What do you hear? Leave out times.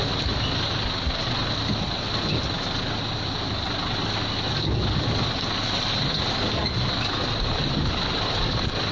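John Deere tractor engine running steadily while the tractor drives along, with scattered knocks and rattles as it jolts over the rough track. A steady high-pitched tone sits over it.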